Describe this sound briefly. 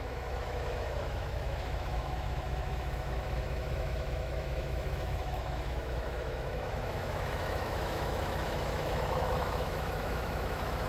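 Semi truck's diesel engine idling steadily at about 550 rpm, a constant low hum heard from inside the cab.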